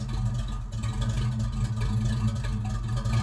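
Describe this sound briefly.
1972 Ford Mustang Mach 1's 351 Cleveland V8 through dual Flowmaster Super 44 mufflers on 2.25-inch pipes, idling steadily and low.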